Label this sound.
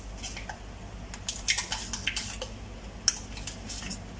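kitchen utensils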